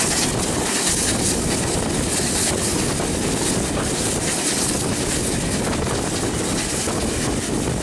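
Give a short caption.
Steam train running noise heard from aboard: a steady rush of wheels, rail and wind.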